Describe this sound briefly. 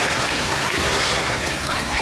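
Small river waves lapping and splashing.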